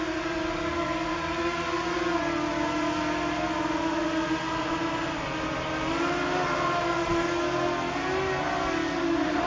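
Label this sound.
RC flying saucer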